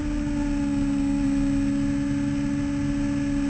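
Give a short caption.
Yamaha YZF-R6 sport bike's inline-four engine running at high, fairly steady revs under way, with wind noise.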